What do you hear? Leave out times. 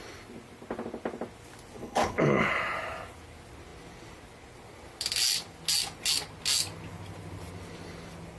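Hand tools working a fitting off a Zexel diesel injection pump element: light clicks and scrapes of a ratchet, deep socket and adjustable wrench on metal.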